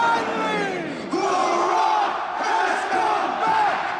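Arena crowd yelling and chanting together: one long call that falls in pitch at the start, then a run of shorter chanted calls over a steady roar.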